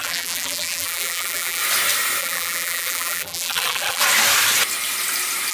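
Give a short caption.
Tap water running into a stainless steel sink while an enamel pot is rinsed under it.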